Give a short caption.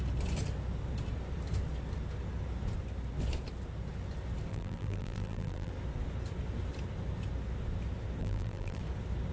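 Car on the move: a steady low engine and road rumble.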